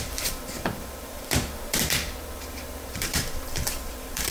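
Rigid plastic card holders clicking and clacking as they are handled and set against each other: a handful of light, sharp clicks at uneven intervals.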